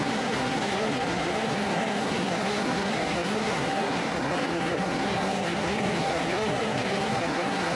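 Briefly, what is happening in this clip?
Snowmobile engine running steadily under way while towing a sled.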